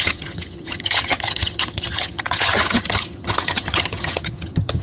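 A trading-card pack wrapper being torn open and crinkled by hand, a run of crackles with the loudest rip about two and a half seconds in, then dying down.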